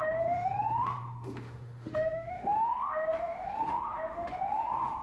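EST2 voice-evacuation fire alarm speakers sounding the whoop tone: rising whoops of about a second each, three in a row, a pause, then three more, fading near the end. Footsteps click on a tile floor.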